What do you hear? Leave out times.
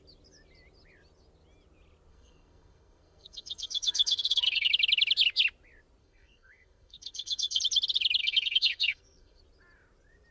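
Birds chirping.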